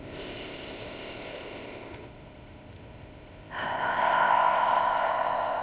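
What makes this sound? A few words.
breathing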